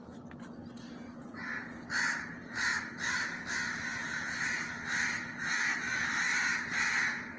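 Crows cawing over and over, a run of about a dozen caws at roughly two a second, starting about one and a half seconds in.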